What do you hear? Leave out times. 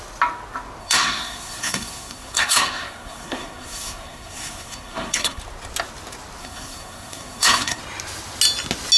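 Irregular metal clinks, knocks and scrapes of a long screwdriver prying steel brake-shoe springs into place on a truck drum brake.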